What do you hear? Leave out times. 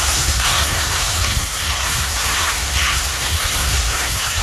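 Skis hissing and scraping over packed snow during a downhill run, with wind rumbling on the microphone and a few louder scrapes at the turns.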